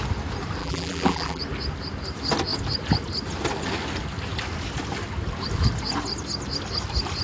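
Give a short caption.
Muddy water flowing and sloshing around boots wading in a concrete drain channel, with knocks and rustles of debris being handled.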